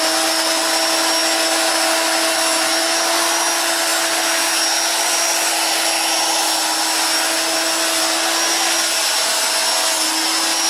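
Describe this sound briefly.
Electric angle grinder with an abrasive disc running at a steady speed, grinding the rusted steel of a forged broadaxe head: a steady motor whine over the hiss of the disc on metal.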